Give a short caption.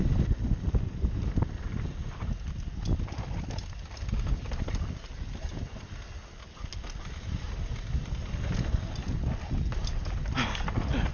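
Mountain bike riding fast down a dry dirt trail: tyres rumbling and crunching over dirt and stones, with the bike rattling and knocking over the bumps.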